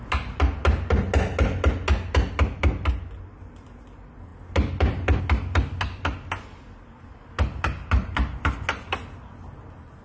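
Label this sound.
hammer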